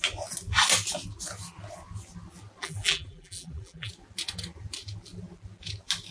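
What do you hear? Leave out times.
Paper being handled close up as a small photo print is positioned and pressed onto a collage page in a spiral notebook: scattered short, crisp crackles and taps.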